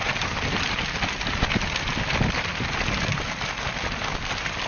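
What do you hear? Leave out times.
Steady hissing wash of wind and splashing sea water around a tuna fishing boat, with a few small knocks.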